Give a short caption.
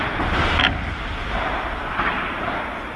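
Padel ball struck by rackets and bouncing off the court's glass walls in a large, echoing indoor hall.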